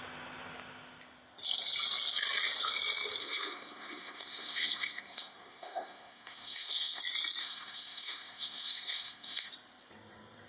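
Water pouring and splashing through a stainless-steel mesh strainer of boiled instant noodles as they drain. It starts suddenly about one and a half seconds in and runs in two spells with a short lull in the middle.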